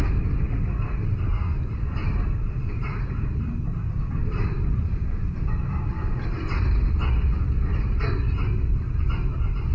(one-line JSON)
{"title": "Leliūnų sen., Lithuania, metallic fence", "date": "2016-03-04 13:30:00", "description": "contact microphones placed on metallic fence", "latitude": "55.48", "longitude": "25.55", "altitude": "133", "timezone": "Europe/Vilnius"}